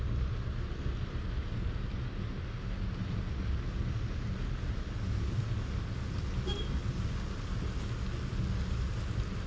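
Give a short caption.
Heavy rain beating on a moving car's windscreen and roof, heard from inside the cabin, over a steady low rumble of the car on the wet road.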